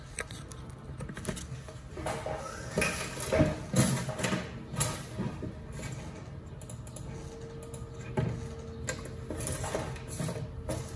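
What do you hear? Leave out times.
Irregular light clicks and taps of small craft objects being handled and set down on a wooden tabletop, coming in clusters.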